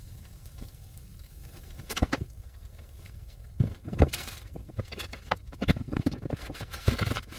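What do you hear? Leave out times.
Cast iron frying pan being handled and wiped out with a paper towel.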